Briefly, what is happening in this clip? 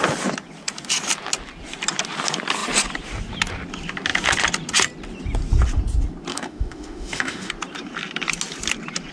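Scattered small clicks, taps and rattles of objects being handled.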